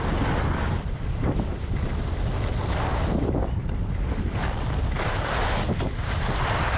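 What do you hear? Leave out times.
Wind buffeting the microphone of a downhill skier.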